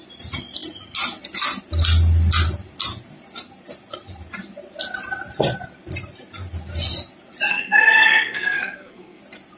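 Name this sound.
rooster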